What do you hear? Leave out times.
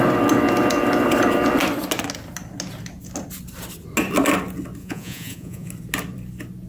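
Small benchtop metal lathe running steadily, its motor and drive giving a whirring whine, while it takes light sizing cuts on a steel washer held on a bolt in the chuck.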